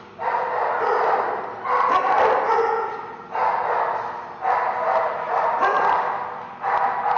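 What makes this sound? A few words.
dog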